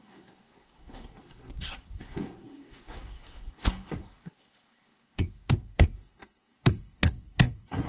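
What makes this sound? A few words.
hammering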